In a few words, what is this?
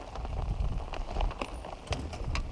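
rain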